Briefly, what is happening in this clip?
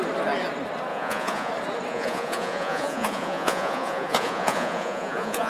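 Badminton rackets striking the shuttlecock in a singles rally.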